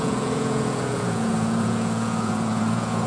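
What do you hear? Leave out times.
Diesel engine of a 12-wheel Tata lorry pulling through mud, its revs rising and falling several times as the throttle is worked.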